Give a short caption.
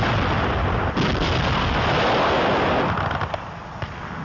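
Battle sound on an old wartime newsreel soundtrack: single gunshots and gunfire over a low rumble.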